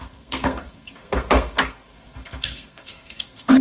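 Handling noise of oracle cards, a cardboard deck box and its booklet on a table: a series of light clicks and taps, with a dull knock against the microphone about one and a half seconds in.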